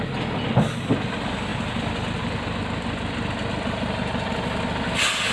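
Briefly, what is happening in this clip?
Log truck's engine running steadily while the truck is bogged in mud, its tyres wrapped in chains.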